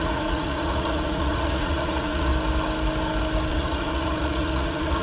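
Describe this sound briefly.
Electric motor running at a constant, steady hum with an unchanging tone.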